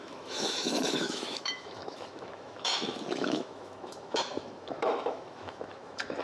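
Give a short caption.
Chopsticks and metal spoons clicking and scraping against ceramic bowls and stone pots during a meal, in scattered short clinks, with a few brief noisy eating sounds between them.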